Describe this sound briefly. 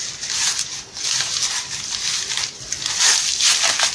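Bubble wrap and plastic sheeting crinkling and rustling under two young cats wrestling on it, in irregular spells with a few sharp crackles.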